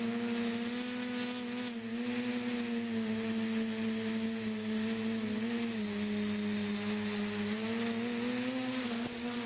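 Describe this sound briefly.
RC quadcopter's motors and propellers humming steadily, heard close from a camera mounted on the craft.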